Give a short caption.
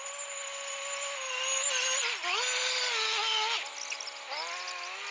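Small tracked rice-field transport cart driving under load, its engine and drive giving a steady whine whose pitch dips and rises as it works through the mud.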